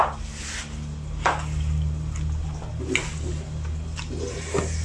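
Soft, wet eating sounds of a fried snoek head being eaten with the fingers: a few brief squishy sounds, roughly a second and a half apart, over a steady low hum.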